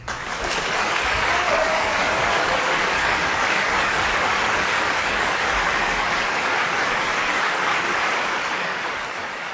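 Audience applauding. The applause builds within the first second, holds steady, and starts to fade near the end.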